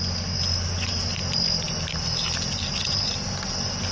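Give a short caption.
Raccoons crunching dry food from a plastic scoop: irregular sharp crunches and clicks, over a steady chorus of crickets.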